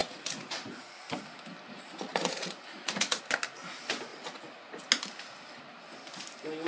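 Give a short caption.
Irregular knocks and clicks of handling and work around wooden kitchen cabinets.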